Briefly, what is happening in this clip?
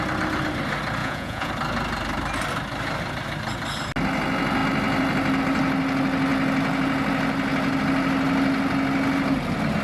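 Diesel engine of a Thaco Forland dump truck running steadily, its tone shifting a few times.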